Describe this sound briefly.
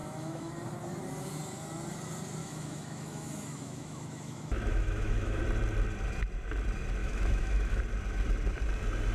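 Racing kart engine running at race speed.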